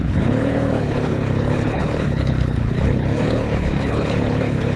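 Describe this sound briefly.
Small engine of a child's ATV running under throttle while being ridden.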